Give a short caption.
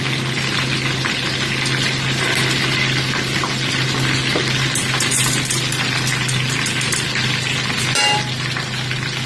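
Chicken pieces frying in a pan of hot oil, a steady sizzle over a low hum.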